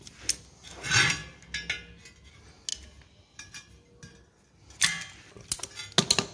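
Irregular metal clicks and clinks of locking pliers working on a steel wheel. They are loudest about a second in and again near the end, as a new rubber snap-in valve stem is given a last small pull to seat it in the rim's valve hole.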